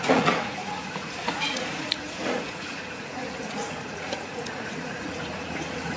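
Ramen shop background noise: water running in the kitchen, small clinks of dishes and indistinct voices, with a louder clatter right at the start.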